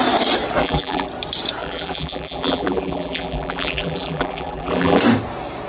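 A man biting into a large pickle and chewing it with crunching: a bite near the start, a string of crisp crunches in the middle, and another bite near the end.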